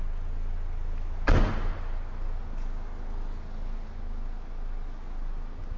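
A car door, the MG3's rear passenger door, shut once with a solid thud about one and a half seconds in, over a steady low hum.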